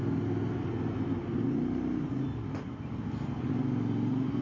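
CFMoto 450SR parallel-twin engine running at low revs while the motorcycle creeps through stop-and-go traffic, with a brief dip and rise in revs about two seconds in.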